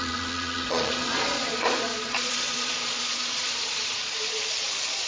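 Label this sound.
stir-frying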